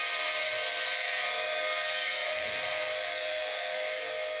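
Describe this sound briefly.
Outro of a rock band recording: a sustained drone of steady held tones over a noisy wash, slowly fading.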